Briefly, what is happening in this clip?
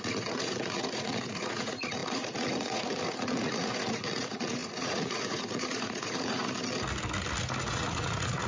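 Dry spaghetti being crunched and ground in a hand-cranked cast-iron meat grinder: a dense, continuous crackling clatter.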